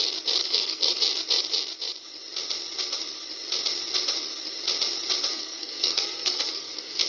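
Battery-powered toy steam locomotive running along plastic track, its motor, gears and wheels giving a rapid, even clicking. The clicking thins for a moment about two seconds in, then picks up again.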